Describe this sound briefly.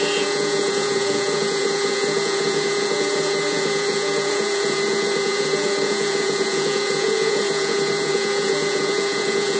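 Metal lathe running steadily with a constant whine, a parting tool cutting into an Ergal aluminium bar.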